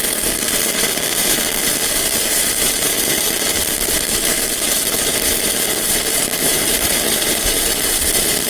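MIG welding arc from a Sasuke MIG welder, crackling steadily without a break as one long continuous bead is run along steel.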